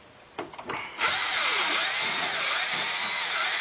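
A cordless drill/driver starts up about a second in, after a couple of clicks, and runs steadily while driving a screw through a mahogany covering board. Its pitch sags and recovers several times as the screw bites and loads the motor.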